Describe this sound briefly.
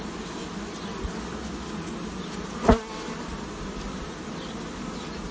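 A honeybee colony, Carpathian honeybees, buzzing steadily around an opened hive.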